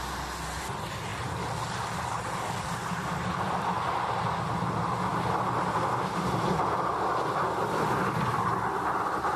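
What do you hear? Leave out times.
Snowplow trucks driving by while plowing.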